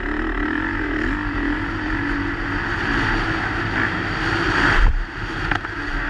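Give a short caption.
Motocross bike engine heard from the rider's onboard camera, revving up and falling off again and again as it is ridden round a dirt track. A few sharp knocks along the way.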